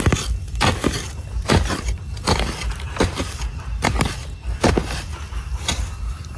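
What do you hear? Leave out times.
A machete blade chopping repeatedly into dry sandy soil to dig a hole.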